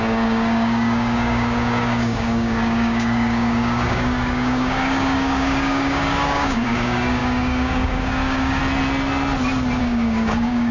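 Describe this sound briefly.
Race car engine heard from inside the cockpit, running hard at high revs.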